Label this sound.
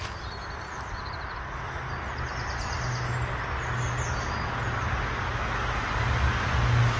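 engine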